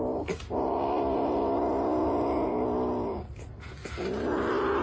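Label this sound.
kitten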